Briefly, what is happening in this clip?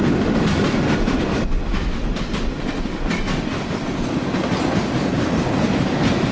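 Freight cars of a manifest train, many of them tank cars, rolling past close by: a steady rumble of steel wheels on the rails with clickety-clack over the rail joints.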